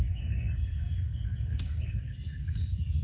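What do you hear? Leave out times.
Small birds chirping in many short high notes over a steady low rumble of wind.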